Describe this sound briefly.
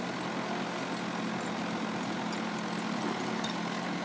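Diesel engine of an L&T Case backhoe loader running steadily while it digs, with a few sharp knocks scattered through.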